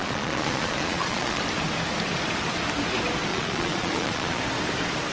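Steady rushing of flowing water, as from a creek or small waterfall along the track, an even hiss without breaks.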